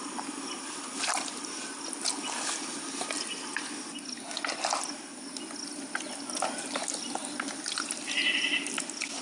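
Fish pieces and a fish head being worked by hand through thick, wet masala paste in a plastic tub: faint wet squelches and scattered soft clicks, the clearest about a second in.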